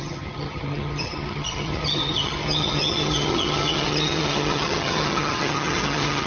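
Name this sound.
rumble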